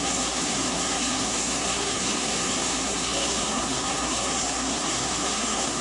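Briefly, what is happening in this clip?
Portable bandsaw sawmill's engine running steadily under load as its band blade saws along a log, cutting off a board.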